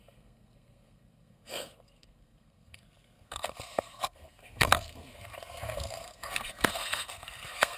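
Handling noise from a wearable camera and shotgun being moved: after a fairly quiet start, rustling and scraping with many sharp knocks and clicks begins about three and a half seconds in. Fingers rub against the camera near the end.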